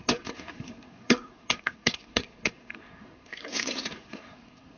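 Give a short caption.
Hands squeezing and pressing a wet, soft lump in a large metal basin with a little liquid in it.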